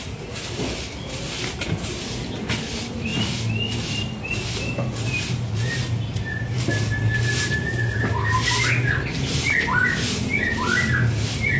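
Stick broom sweeping a brick-paved lane in repeated swishing strokes. From about three and a half seconds in, a bird chirps and whistles in short gliding notes over the sweeping.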